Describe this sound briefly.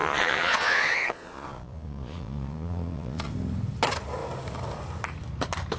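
Skateboard wheels rolling fast over rough asphalt.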